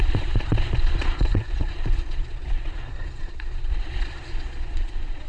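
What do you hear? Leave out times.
Wind rushing over the microphone of a camera riding down a downhill mountain-bike trail.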